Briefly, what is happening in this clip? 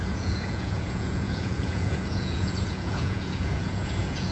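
Outdoor morning ambience: a steady low rumble with birds chirping.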